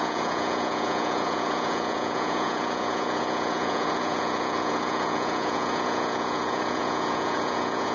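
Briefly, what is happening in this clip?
Onan 12.5 kW generator's engine running steadily up close, loud and unbroken.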